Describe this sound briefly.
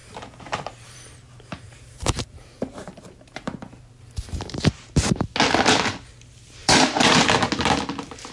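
Toys being handled: scattered knocks and clicks.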